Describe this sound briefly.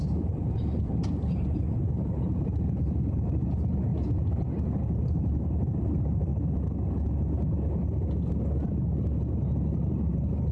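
Steady, deep roar of an Airbus A321's jet engines and rushing air, heard inside the passenger cabin shortly after takeoff.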